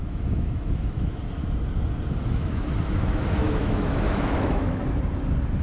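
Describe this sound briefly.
Heavy wind buffeting on the microphone while cycling along a highway.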